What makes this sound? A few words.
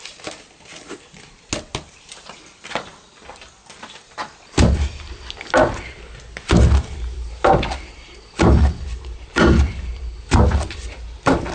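mortar and pestle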